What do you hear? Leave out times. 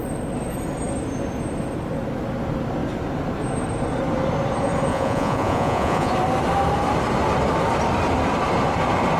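San Diego Trolley light-rail train (Siemens SD-100 cars) pulling out and accelerating.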